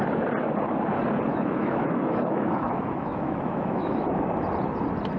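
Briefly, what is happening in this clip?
Attack helicopters in flight: steady turbine and rotor noise.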